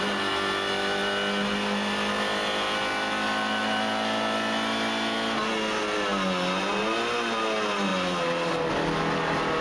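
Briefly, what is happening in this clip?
Race car engine heard from inside the cabin under hard driving. Its pitch climbs as it revs out and drops sharply several times as it comes off the throttle and downshifts for corners.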